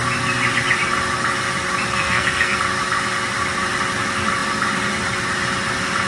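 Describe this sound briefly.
RCA 3700F cassette deck transport running: the motor and belt-driven capstan flywheel give a steady whir with a faint hum.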